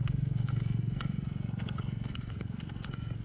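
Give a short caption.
A motorcycle passing close by.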